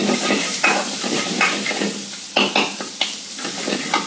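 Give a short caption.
Vegetables sizzling in a frying pan on a gas burner while a utensil stirs them, knocking and scraping against the pan.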